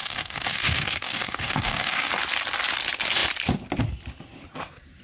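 Clear plastic shrink wrap crinkling and tearing as it is peeled off a small cardboard jewelry gift box, for about three and a half seconds, then a few light taps.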